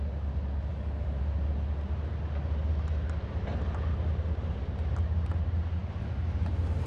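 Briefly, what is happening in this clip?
Diesel-hauled freight train of hopper and tank cars rolling over a steel bridge: a continuous rumble and rattle of wheels and cars.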